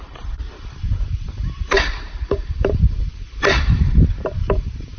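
Wooden knocks as a new hand-carved axe handle is pounded to drive and seat the axe head onto it. There are two sharp strikes about a second and a half apart, with several lighter knocks between and after them.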